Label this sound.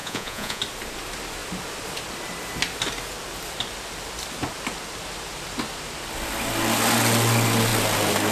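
lawn mower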